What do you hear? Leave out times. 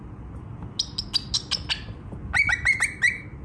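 Baby cockatiel chirping in quick bursts of short notes.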